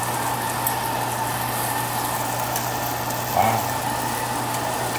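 Steady low hum with a hiss of meat sizzling on a coal-briquette grill. A short vocal grunt from the eater comes about three and a half seconds in.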